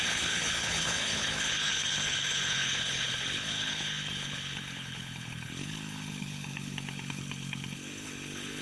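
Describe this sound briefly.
Honda Astrea's small single-cylinder four-stroke engine running as the motorcycle rides along.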